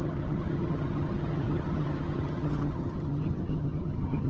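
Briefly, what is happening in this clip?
Inside the cabin of a 2010 Fiat Panda 1.1 MPI with its 1108 cc four-cylinder petrol engine, accelerating hard with the engine note climbing.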